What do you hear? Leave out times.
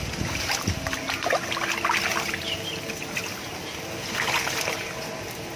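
Rustling and crackling of hands working through dense wet plants and handling a caught fish at a wicker fish basket, in scattered bursts.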